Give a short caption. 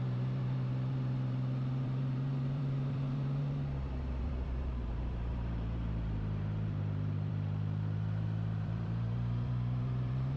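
Triumph Trident 660 inline three-cylinder engine heard from the rider's seat while riding.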